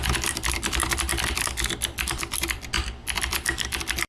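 Fast, continuous typing on a mechanical keyboard: a dense run of sharp key clicks and clacks, with a brief pause a little after three seconds.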